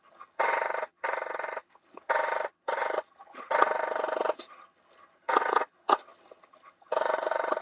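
A poly maul tapping rapidly on a steel beveling stamp as it is walked along a tooled line in vegetable-tanned leather. The tapping comes as about ten short, buzzy bursts with brief pauses between them.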